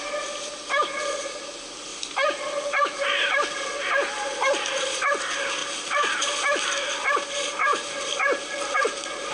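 A running hound baying over and over, short yelps each falling in pitch, about one or two a second. This is the voice a hound gives while following a roe deer's trail.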